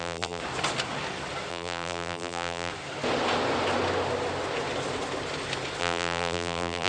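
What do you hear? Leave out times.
A narrow-gauge rack railway train running along the line, heard from the driver's cab: a steady running hum with scattered sharp clicks from the wheels and track.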